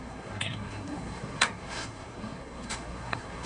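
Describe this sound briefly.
Steady low hum and rumble inside a moving cable-railway gondola.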